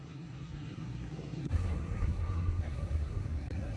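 Open-air street traffic noise, then about a second and a half in an abrupt change to the steady, louder low rumble of a car's engine and road noise heard from inside the moving cabin.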